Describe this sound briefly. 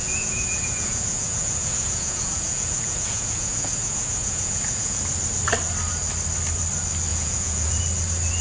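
Steady high-pitched drone of insects, over a low rumble.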